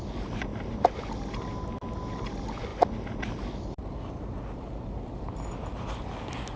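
Steady wind and water noise on the microphone of a small open boat, with two sharp clicks about two seconds apart in the first half.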